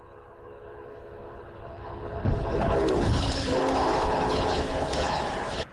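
A locomotive horn sounding steadily and growing louder as the train approaches. About two and a half seconds in, a loud rush breaks in as the train passes through the snow, with the horn dropping in pitch. The horn then sounds again loudly and cuts off suddenly near the end to a quieter steady rushing.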